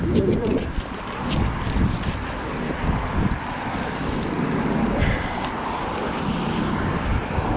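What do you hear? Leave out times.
Wind buffeting the microphone, an uneven low rumble over a steady hiss, with traffic noise from the adjacent highway bridge.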